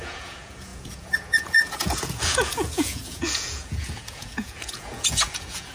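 Puppies whimpering and yipping in short cries, several of them falling in pitch, mixed with paws pattering and knocking on wooden deck boards.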